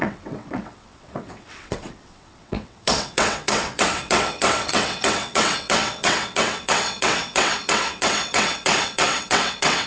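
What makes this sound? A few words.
hammer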